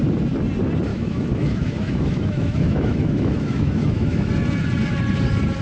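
Wind buffeting the microphone over open water, with the faint steady whine of FT007 remote-control speedboats' small electric motors rising out of it in the second half.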